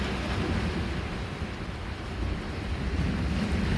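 Wind noise on the microphone, a steady low rumble, with the wash of ocean surf behind it.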